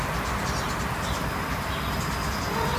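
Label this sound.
cat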